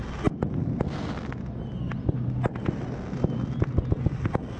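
Fireworks going off: an irregular string of sharp bangs and crackles, with a brief hissing rush about a second in.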